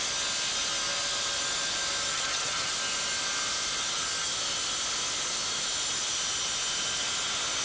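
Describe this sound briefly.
Corded circular saw running steadily under load as its blade cuts along a rubber snowmobile track.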